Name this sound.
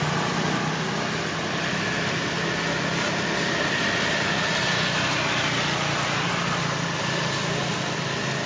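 vehicle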